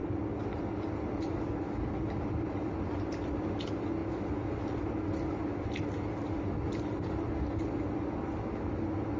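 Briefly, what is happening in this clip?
Someone eating fried chicken by hand: faint wet chewing and small clicks of fingers and the paper box, over a steady machine hum.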